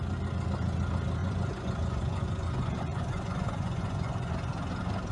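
Vintage Ford truck's four-cylinder engine running steadily at low speed as the truck pulls slowly away, cutting in suddenly a moment in.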